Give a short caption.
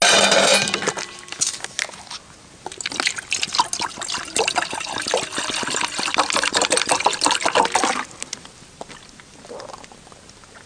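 Knife cutting and scraping potato on a plate with sharp clicks.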